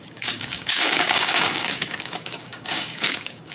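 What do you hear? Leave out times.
Foil wrapper of a 2022 Panini Elite Extra Edition baseball card pack being torn open and crinkled by hand. There are two stretches of rustling.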